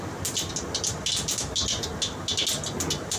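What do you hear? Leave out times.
Mustard seeds popping in hot oil, with chana dal.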